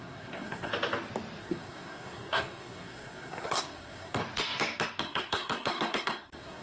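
Wooden table leg being knocked into its joint on an old railway sleeper: a couple of single knocks, then a rapid run of about a dozen sharp knocks, about six a second, that stops abruptly.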